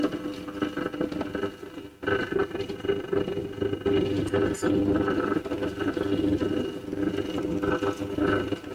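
Bench pillar drill running with a faint, steady motor hum while it bores holes in wood, the level swelling and dipping as the bit is fed down.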